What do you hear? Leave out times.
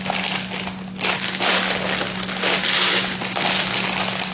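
Plastic candy bags and wrappers crinkling and rustling in irregular bursts as they are handled and packed into a small basket, over a steady low hum.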